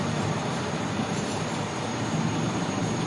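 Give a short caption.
Steady low rumbling background noise that does not let up, with a thin constant high tone over it.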